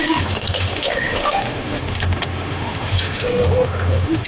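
Dry sand-cement chunks crushed and crumbled between bare hands: irregular gritty crunches and crackles as pieces break apart and grit falls onto the pile.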